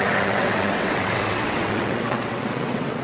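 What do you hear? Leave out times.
Road vehicle sound: a steady engine hum.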